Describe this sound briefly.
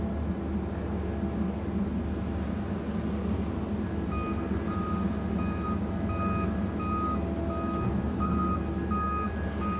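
Mantsinen 95 hydraulic material handler running steadily with a constant hum as it slews and lifts its grab.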